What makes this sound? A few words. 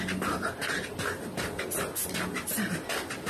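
footsteps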